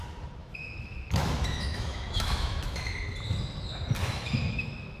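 Badminton rally on a wooden sports-hall floor: trainers squeaking in short, varied-pitch chirps as the players move, with a few sharp racket hits on the shuttlecock and footfalls thudding on the boards.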